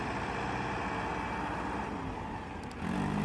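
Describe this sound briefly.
Mahindra Arjun 605 tractor's diesel engine running under load as it pulls a fully loaded sugarcane trolley.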